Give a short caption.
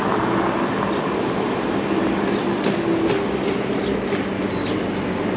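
City traffic.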